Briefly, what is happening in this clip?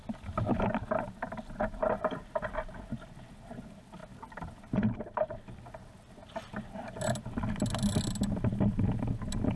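Irregular knocking and rattling over a low rumble as a camera mount jolts across cracked, dried mud.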